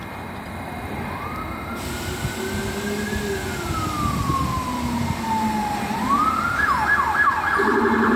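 Emergency vehicle siren wailing: a slow rise and fall in pitch over several seconds, then a quick climb into a rapid yelping warble near the end, as the overall sound grows louder.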